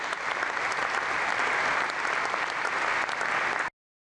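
A large hall audience applauding, a dense patter of many clapping hands that swells slightly and then holds steady. It cuts off suddenly near the end.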